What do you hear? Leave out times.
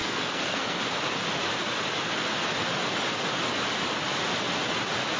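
Rushing water of a mountain stream or waterfall, a steady even noise that doesn't change.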